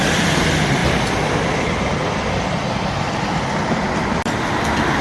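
Steady road traffic noise with a low engine rumble, even throughout.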